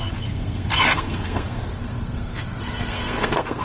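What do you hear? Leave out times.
Brushless electric motor of a 1/16-scale Traxxas Summit RC truck whining in short throttle bursts as it drives past close by, with tyre and chassis clatter. A faint steady high whine runs underneath.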